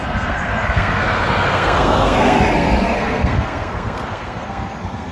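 A car passing on the road: tyre and engine noise swelling to a peak about two and a half seconds in, then fading away.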